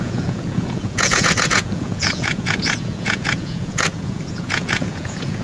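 Camera shutters firing in bursts: a fast run of clicks about a second in, then shorter bursts and single clicks, over low background noise.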